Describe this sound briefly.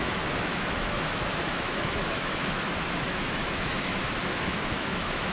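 Steady, even rushing noise: the ambience of a large indoor aquarium hall, with no single event standing out.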